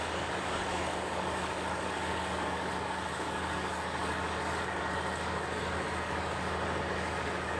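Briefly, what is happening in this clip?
A 550 hp Versatile DeltaTrack tractor's diesel engine drones steadily under load as it pulls a 12-bottom plow, with no change in pitch or loudness.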